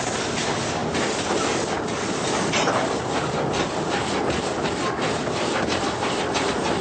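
15 in gauge miniature steam train running, heard from an open carriage behind the locomotive: a steady rush of running noise and steam with scattered clicks from the wheels on the track.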